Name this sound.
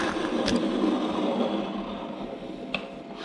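coffee grinder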